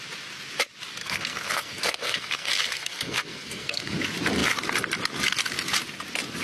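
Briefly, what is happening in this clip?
Green coconut husk being pried and torn apart by hand: a run of sharp cracks and snaps.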